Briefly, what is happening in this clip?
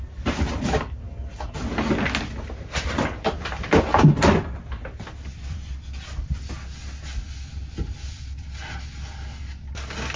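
Handling noises.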